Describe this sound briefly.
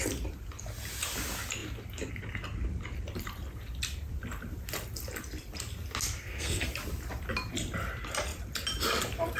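Spoons and chopsticks lightly clinking and scraping against ceramic rice bowls while stirring and scooping rice.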